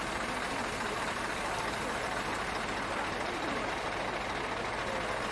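Scania heavy truck's diesel engine idling steadily, with faint voices in the background.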